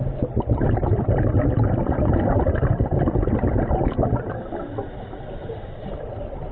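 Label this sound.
scuba bubbles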